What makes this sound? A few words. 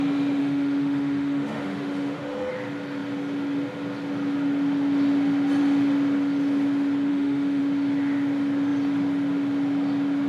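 hum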